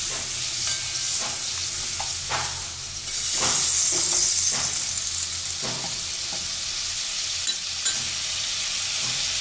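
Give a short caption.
Thin spiced curry gravy coming to a boil in a metal kadai: a steady sizzling hiss with scattered small pops of bubbles.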